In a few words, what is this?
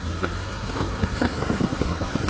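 pickup truck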